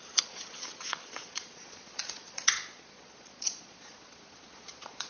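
Paper being handled and taped: scattered short crinkles and clicks, the sharpest about two and a half seconds in.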